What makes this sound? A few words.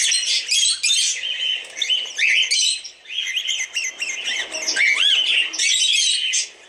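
cockatiel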